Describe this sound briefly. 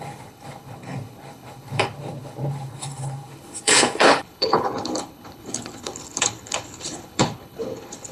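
Metal-on-metal clatter from hand tools at a bench vise.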